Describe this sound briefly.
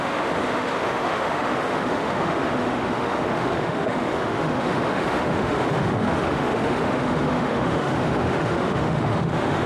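Steady wash of waves against the seashore: an even rushing noise without distinct splashes, with a faint low hum underneath.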